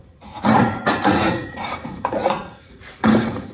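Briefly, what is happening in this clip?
Cut pieces of wood being handled, slid and set down on a table saw's metal top: a run of scrapes and knocks with short pauses between them.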